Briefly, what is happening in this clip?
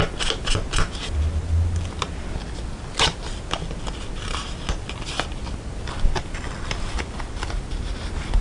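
Close-up paper handling: slips of paper rustling and clicking as they are sorted and picked out of a metal tin.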